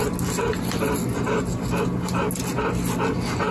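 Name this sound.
panting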